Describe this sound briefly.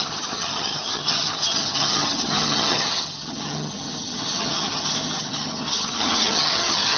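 Oxy-acetylene torch flame burning steadily while it melts filler rod into a crack in an aluminium part.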